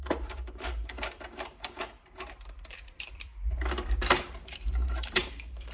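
Screwdriver backing out the terminal screws on a Rain Bird ESP-ME irrigation controller's plastic terminal block, with the wires pulled free. The result is a string of small clicks, ticks and scrapes, with two sharper clicks a little past the middle.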